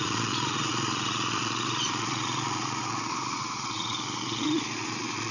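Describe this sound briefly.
A motor engine running steadily.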